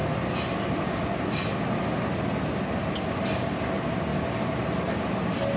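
Commercial kitchen background: a steady ventilation rumble with a faint whine, and a few light clinks of dishware.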